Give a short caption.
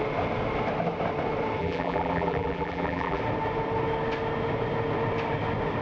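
London Underground D Stock train accelerating, heard inside the carriage: the traction motors whine with several tones slowly rising in pitch as speed builds, over the steady rumble of wheels on rails.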